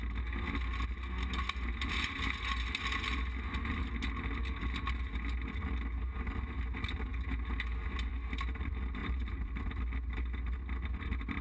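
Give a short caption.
Rally car's engine and road noise heard from inside the cabin at speed, with a heavy, steady low rumble. The engine note wavers up and down as the car is driven through the stage.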